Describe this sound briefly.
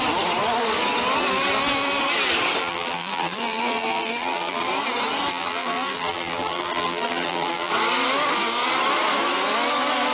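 A pack of 1:5-scale RC off-road cars racing, their small two-stroke petrol engines revving up and down with several overlapping at once.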